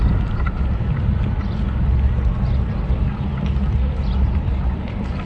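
Wind buffeting the microphone: a low, fluttering rumble with a rush of noise above it, easing slightly near the end.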